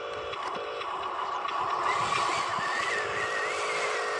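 Electric drive motor and gears of a Huina RC dump truck running as it drives off. From about halfway in, a whine that wavers in pitch rises over the steady hum.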